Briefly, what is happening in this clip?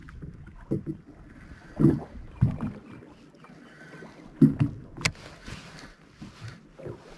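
Water slapping against the hull of a small boat at sea, in irregular thumps.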